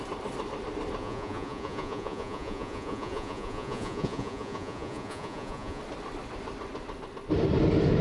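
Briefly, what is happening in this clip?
Passenger train running on the rails.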